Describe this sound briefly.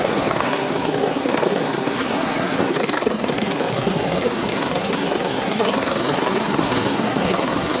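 Steady rotor and turbine noise from a Marine UH-1Y Venom helicopter turning on deck, with an MV-22 Osprey tiltrotor flying close by.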